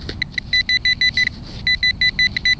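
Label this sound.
pinpointer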